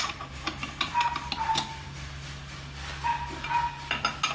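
Sharp metal clicks and knocks of a lug wrench on a wheel's lug nuts, the loudest just after the start. A thin high whine is heard twice, a little after a second in and again after three seconds.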